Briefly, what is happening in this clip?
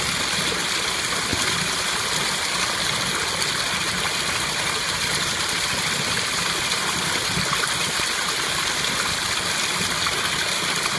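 Steady trickle of running water in a garden koi pond, unchanging throughout.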